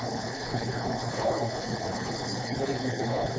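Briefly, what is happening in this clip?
Electric tattoo machine running with a steady hum as the needle works into the skin.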